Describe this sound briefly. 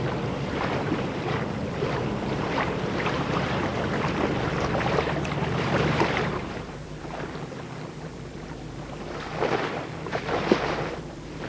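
Water rushing and splashing around a boat under way on a lake, with a faint low hum underneath.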